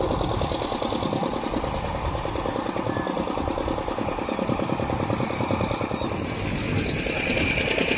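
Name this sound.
flowing water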